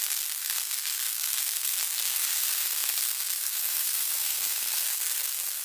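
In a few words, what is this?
firework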